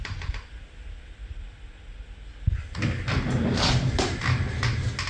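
Handling noise: rustling and light clicks and scrapes, with a cluster of them from about three to five seconds in, over a low rumble.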